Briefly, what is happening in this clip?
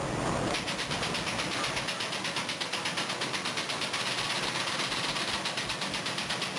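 Rotary monoblock filling-and-capping machine running on a plastic oil-bottle line: a loud, steady mechanical clatter with a fast, even rhythm.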